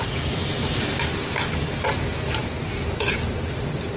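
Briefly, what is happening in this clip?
Long wooden chopsticks clicking and scraping against a metal wok as duck tongues are stir-fried, irregular sharp taps over a light, steady sizzle.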